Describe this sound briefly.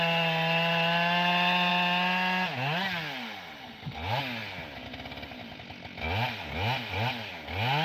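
Chainsaw idling.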